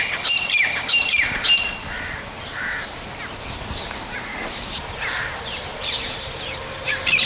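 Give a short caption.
Grey francolin calling.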